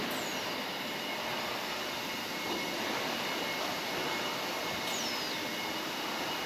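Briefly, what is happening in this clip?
Steady mechanical din of an automatic bagging and palletizing line running: belt and roller conveyors and machinery, with a few faint steady whines, scattered clicks and a couple of brief high falling squeaks.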